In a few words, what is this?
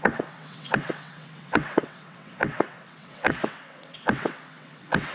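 hammer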